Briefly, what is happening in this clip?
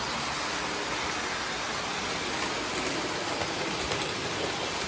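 Model trains running on a layout's track: a steady rumble and hiss of small wheels and motors.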